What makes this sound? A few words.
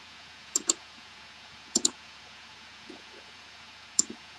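computer mouse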